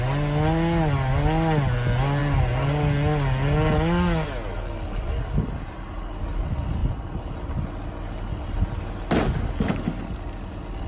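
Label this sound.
chainsaw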